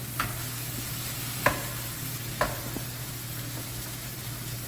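Food sizzling in a frying pan on a stove, with a few sharp clinks of a utensil against the pan over a steady low hum.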